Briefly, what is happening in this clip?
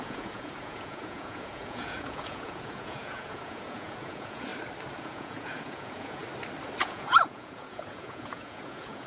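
Shallow, rocky stream flowing steadily, with a few short, sharp sounds over it.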